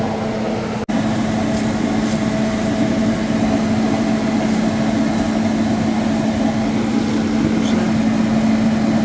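A steady mechanical hum with one constant tone, like a running fan or appliance motor, under light scraping of a silicone spatula stirring ground meat and flour in a stainless steel pan. The sound cuts out for an instant about a second in.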